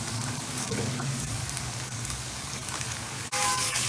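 Raw beef mince sizzling in hot oil with fried onions while a spatula stirs and breaks it up; the sizzle turns suddenly louder about three and a half seconds in.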